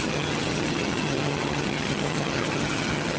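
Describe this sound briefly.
Freight train of black tank cars rolling past: the steady, loud rumble and clatter of steel wheels on rail, unchanging throughout.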